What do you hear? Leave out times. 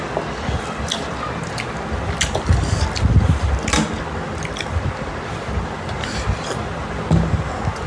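Close-up mouth sounds of a person chewing mutton biryani: wet lip smacks and sharp clicks at irregular intervals over low chewing noise.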